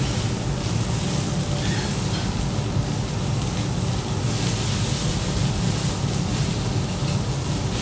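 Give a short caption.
Cubes of wagyu steak sizzling on a hot steel teppanyaki griddle as they are cut and turned. The sizzle swells and eases, with a steady low hum beneath.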